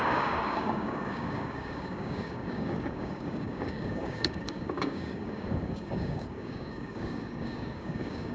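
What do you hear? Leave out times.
Road traffic on the bridge beside the walkway, a steady rush of passing vehicles.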